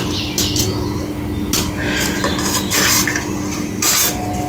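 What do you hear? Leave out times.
Kitchen knife blade cutting and scraping through PVC pipe: a handful of short, irregular scratchy strokes.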